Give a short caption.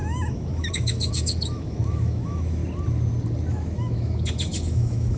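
Baby macaque crying.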